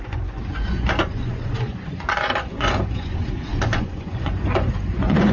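Engine idling steadily, with scattered short knocks and scuffs and a louder burst of noise about five seconds in.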